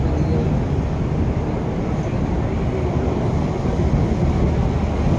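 A steady, loud low rumble of outdoor noise, with no distinct events.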